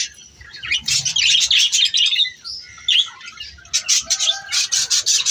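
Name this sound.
budgie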